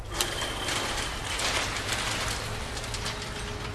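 A panelled sectional garage door rolling open. It starts suddenly into a steady mechanical rumble with a low hum and rattling clicks, and a faint steady tone joins near the end.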